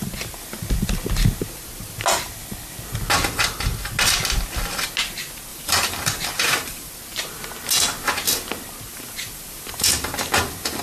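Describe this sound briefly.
Irregular light taps, clicks and soft thumps of a kitten's paws and claws on a wooden floor and against a wooden sliding door as it plays.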